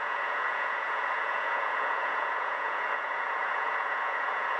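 Steady hiss of static from a Kenwood R-2000 communications receiver's loudspeaker, with no readable station coming through.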